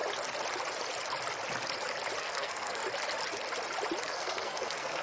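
Running water of a stream, a steady splashing rush that fades in at the start and fades out at the end.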